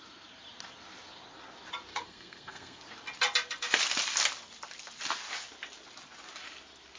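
Crinkling, rustling and scattered light clicks of junk and plastic packaging being disturbed, with a dense burst of crackling about three and a half to four and a half seconds in.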